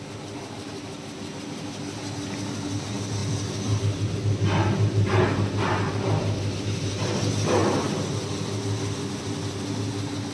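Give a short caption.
Flat grader seed cleaning machine running: a steady motor hum under the shaking of its vibrating sieve decks, with seed pouring off the screens.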